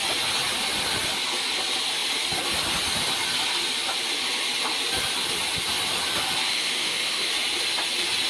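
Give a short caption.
Large vertical band saw running and ripping wooden boards into beams: a loud, steady hiss.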